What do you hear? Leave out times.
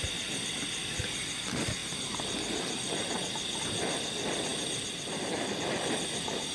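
Steady chorus of forest insects, high rapidly pulsing trills.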